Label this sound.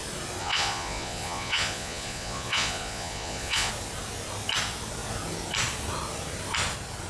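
clock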